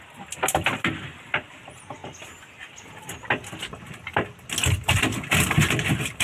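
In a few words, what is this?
boat hull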